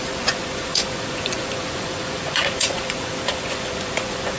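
Light clicks and taps of a small precision screwdriver and tiny screws being handled against a plastic battery-compartment cover. A single click about a second in, a quick run of three clicks a little past halfway, then a few faint ticks.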